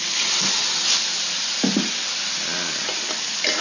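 Water poured into a hot stainless-steel pan of frying minced chicken, chili and garlic, hissing and sizzling as it hits the hot metal; it loosens food sticking to the lightly oiled pan. A few short knocks of the plastic spatula against the pan come through.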